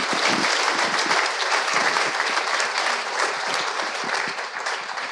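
Audience applauding: a dense, even patter of many hands clapping that fades gradually toward the end.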